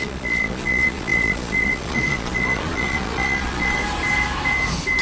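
Door-closing warning of a Moscow Metro Moskva-2020 (81-775/776/777) train: a run of evenly spaced, high single-tone beeps, a little over two a second, sounding while the doors slide shut, over the train's steady low hum.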